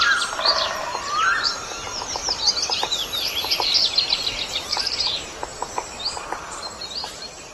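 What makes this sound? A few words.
songbird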